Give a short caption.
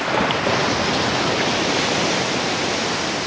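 Ocean wave breaking on the shore.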